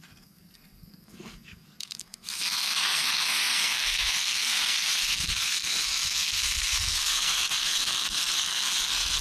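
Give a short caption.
Bacon sizzling steadily in a cast-iron skillet.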